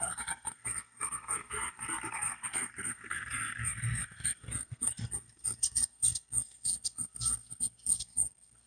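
A dog's faint, quick panting with scratchy rustling, which dies away about halfway through, leaving scattered faint clicks. A faint high-pitched tick repeats a few times a second throughout.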